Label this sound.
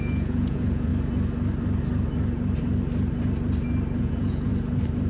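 bus engine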